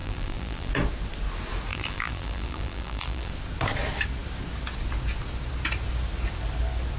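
Scattered light clicks and taps of plastic makeup cases being handled over glass dishes. The sharpest click comes about a second in, with another just before four seconds and fainter ticks between.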